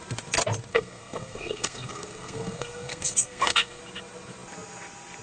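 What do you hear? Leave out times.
Scattered clicks and knocks of a filament spool and filament being handled on a Creality Ender 3 Pro 3D printer during a filament change.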